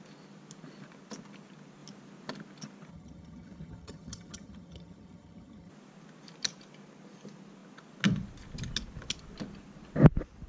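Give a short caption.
Small scattered clicks and scrapes of pliers twisting stripped copper neutral wires back together to re-terminate them.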